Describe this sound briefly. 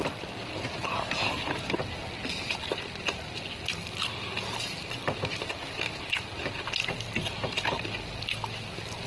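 Eating by hand from a plate of rice and fried chicken: chewing, with scattered sharp clicks.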